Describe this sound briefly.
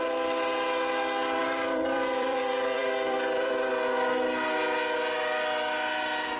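Diesel locomotive multi-chime air horn blowing the grade-crossing signal: two long blasts, a short one.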